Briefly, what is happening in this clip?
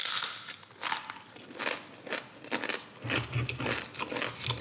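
Close-miked chewing and wet mouth sounds of someone eating instant cup noodles, with a run of irregular crunchy bites and clicks.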